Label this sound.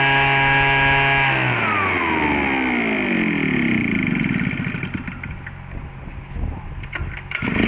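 mist blower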